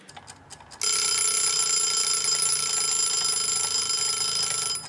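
Mechanical wind-up kitchen timer ticking quickly, then its bell ringing loudly and steadily for about four seconds before cutting off suddenly: the set time has run out, signalling the cake's baking time is up.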